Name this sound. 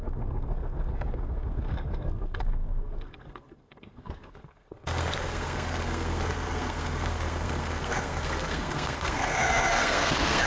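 car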